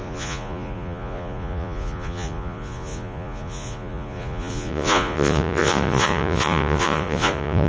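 Quick rubbing strokes, about two or three a second, starting about four and a half seconds in: flashing tape being pressed and rolled down onto a wooden window sill with a small hand roller.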